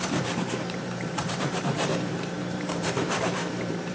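Chef's knife scoring the cut face of a halved eggplant on a cutting mat: a series of soft scraping strokes as the blade is drawn through the flesh and across the mat.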